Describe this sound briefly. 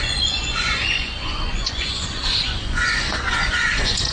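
Birds calling: runs of short repeated calls.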